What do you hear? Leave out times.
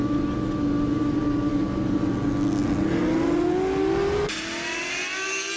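Yamaha sportbike engine running at high, steady revs under the rider.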